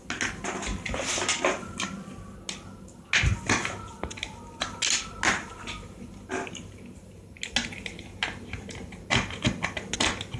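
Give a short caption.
Scattered clicks and knocks of a plastic blender base being handled and worked with tools.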